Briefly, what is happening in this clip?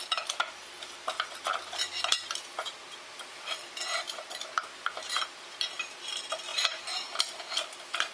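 A steel pry bar working apart the two halves of a 2008 Honda Foreman 500's rear differential case: irregular metal-on-metal scraping with a stream of light clinks and ticks.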